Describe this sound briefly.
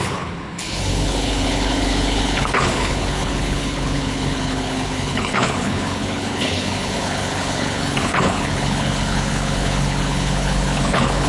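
Food encrusting machine forming kibbeh.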